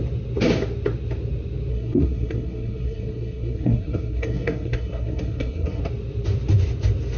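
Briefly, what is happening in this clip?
Irregular knocks and clicks of things being handled and set down during corn tortilla making, over a steady low hum.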